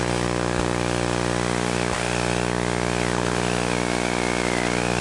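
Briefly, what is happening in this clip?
Multirotor drone propellers and motors humming steadily.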